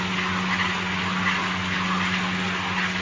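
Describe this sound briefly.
Cow being milked by hand.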